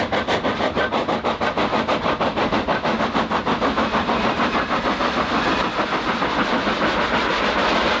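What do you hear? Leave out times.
Bellerophon, an 1874 Haydock Foundry steam tank locomotive, working past with a train of hopper wagons: a continuous, loud rhythmic clatter of the wagons rolling and rattling over the track, with the engine's working steam running underneath.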